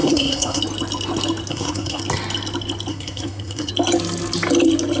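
Thin stream of tap water trickling and dripping into a plastic water jug.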